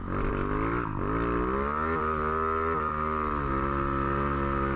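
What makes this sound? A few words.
snowmobile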